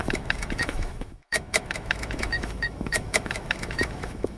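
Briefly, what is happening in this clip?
Excerpt of a student electroacoustic soundscape composition.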